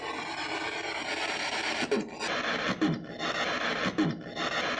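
P-SB7 spirit box sweeping through radio frequencies, giving steady loud static. From about two seconds in, the static chops out roughly once a second, with a short falling tone at each break. The investigators caption one of the fragments as a spirit answering "I do".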